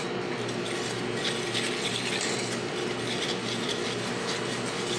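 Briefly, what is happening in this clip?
Wire whisk stirring thick dhokla batter of gram flour, ghee and curd in a stainless steel bowl: a steady run of light scraping and ticking of the wires against the steel.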